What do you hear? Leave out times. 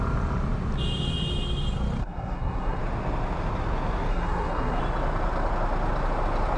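Wind and road noise from riding a Yamaha Mio Gear 125 scooter, heard as a steady rush on a helmet-mounted microphone.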